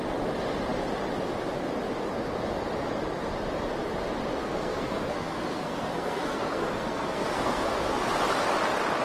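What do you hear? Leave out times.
Ocean surf breaking on a beach: a continuous wash of waves.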